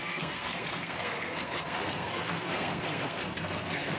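Kiddie roller coaster cars running along a low steel track, a steady rumble with many sharp clicks and rattles as the train passes close by.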